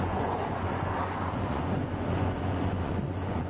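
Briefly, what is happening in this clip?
Inside the cab of a Dodge 2500 pickup with a 12-valve Cummins 5.9 L inline-six turbodiesel, the engine drones steadily under load while towing a heavy bulldozer on the highway, with tyre and road noise.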